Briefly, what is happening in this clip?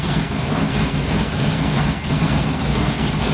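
Carbureted V8 of a modified race car idling loud and steady, with a deep low rumble, just after a cold start out of storage.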